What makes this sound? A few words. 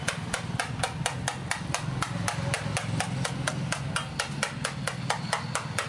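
ladle on wok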